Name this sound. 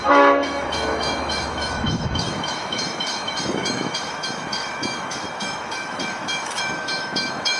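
train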